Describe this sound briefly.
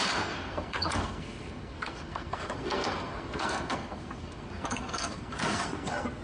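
Steel pipe clamps clanking and knocking against the boards and the clamp rack as they are loosened and moved.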